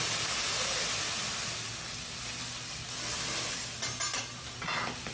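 Liquid squirted from a squeeze bottle onto a hot teppanyaki griddle sizzling loudly as it flares up in flame, the hiss starting suddenly and dying away over a few seconds. A few sharp clicks come near the end.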